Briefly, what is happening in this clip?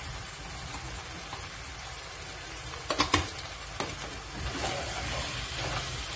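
Beef and tomato mixture frying and sizzling in a pot while a wooden spoon stirs and scrapes through it, knocking against the pot.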